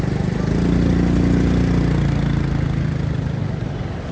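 A motor vehicle's engine passing close by: a steady hum that builds over the first second and fades away after about three seconds, with a short click near the end.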